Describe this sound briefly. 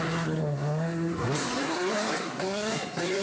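2004 Ford Mustang SVT Cobra's supercharged 4.6-litre DOHC V8, through a catless exhaust with Dynomax bullet mufflers, accelerating hard several times. Its pitch rises and drops back through gear changes, between stretches of steadier running and a quieter dip.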